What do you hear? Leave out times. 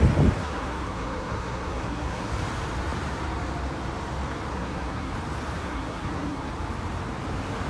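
Steady road traffic.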